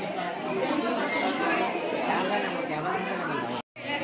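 A crowd of people chattering, many voices talking over one another at once. The sound drops out suddenly for a moment just before the end.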